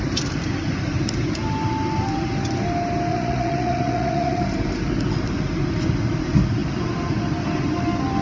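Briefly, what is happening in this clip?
Steady low rumble of an automatic tunnel car wash heard from inside the car's cabin: the wash machinery running and water spraying onto the car.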